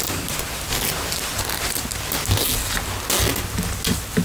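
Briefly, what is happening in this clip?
Clothing fabric rustling and rubbing close to the microphone as a jacket is taken off, in irregular swishes with scattered small clicks.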